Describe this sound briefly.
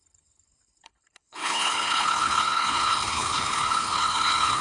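Craftsman V20 10-inch cordless electric chainsaw cutting into a hardwood stump.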